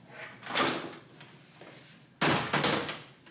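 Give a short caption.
Wooden closet doors in front of a stacked washer and dryer being opened.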